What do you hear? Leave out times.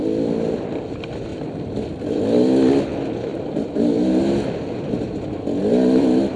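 Dirt bike engine heard from on the bike, running steadily.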